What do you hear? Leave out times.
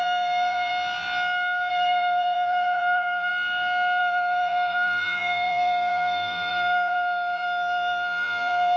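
Federal Signal 2001-130 rotating electromechanical siren sounding a steady single-tone alert. The pitch holds steady while the rotating horn sweeps past.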